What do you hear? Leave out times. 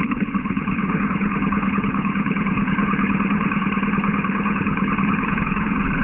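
BMW GS boxer-twin motorcycle engine heard from the bike, first running on the road with a hiss of wind rush.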